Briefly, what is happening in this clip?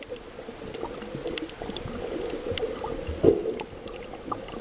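Underwater sound picked up by a snorkeller's camera.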